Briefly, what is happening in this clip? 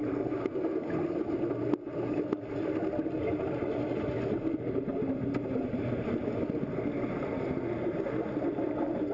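Underwater rumble and bubbling from a diver's helmet exhaust and an underwater wet-welding arc, picked up by a submerged camera.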